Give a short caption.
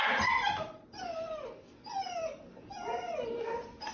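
Labradoodle puppy barking.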